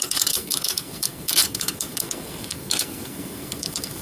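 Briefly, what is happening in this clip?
Metal cube maze puzzle being tilted and turned in the hands, its brass spike sliding and clicking against the metal maze walls.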